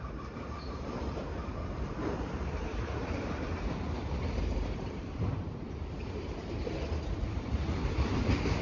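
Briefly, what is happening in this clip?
BNSF freight train's autorack and tank cars rolling past close by: a steady rumble of steel wheels on the rails with clickety-clack over the joints, getting louder as the train goes by.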